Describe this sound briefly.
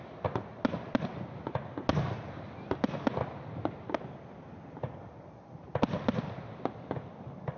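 Fireworks display.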